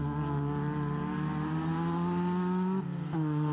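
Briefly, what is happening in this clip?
Classic Lada race car engine revving hard on a dirt autocross course, its pitch climbing and dropping again and again as it accelerates and slows.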